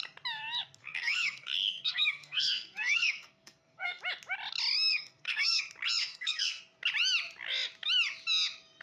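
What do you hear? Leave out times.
Indian ringneck parakeets screeching.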